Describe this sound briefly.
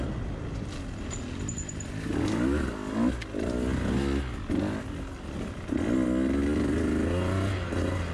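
Husqvarna two-stroke enduro dirt bike being ridden off-road, its engine revving up and falling back over and over, with scattered clattering knocks throughout.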